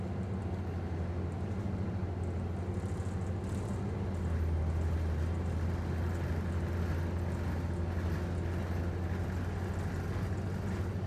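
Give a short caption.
Orion VII city bus heard from inside the cabin, its engine idling steadily while stopped.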